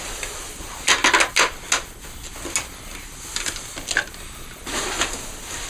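A few light clicks and knocks from a Ruger 10/22 rifle and its plastic 25-round magazine being handled, most of them bunched about half a second in, over steady room noise.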